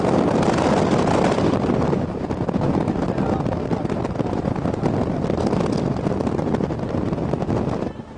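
Subaru Impreza WRX STI's turbocharged flat-four driving across a dirt flat, heard from inside the car under a loud rush of wind and road noise. About seven and a half seconds in, the rush drops off suddenly, leaving a quieter, steady low engine hum.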